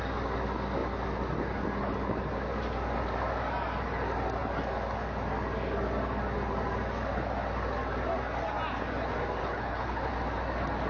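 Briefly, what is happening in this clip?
Steady low rumble of a ship's machinery with wind noise, under indistinct voices of people working on deck.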